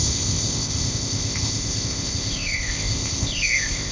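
A steady, high-pitched insect chorus, with a northern cardinal singing three whistled notes that slide down in pitch, spaced about a second apart in the second half.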